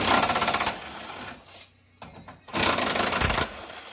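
Cordless impact wrench hammering at a bolt on a car's front crash-bar mounting through a long socket extension, in two bursts of rapid rattling, the second about three seconds in.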